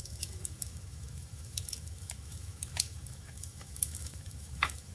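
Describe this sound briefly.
Paper ephemera and journal materials handled on a desk: scattered light taps, rustles and small clicks.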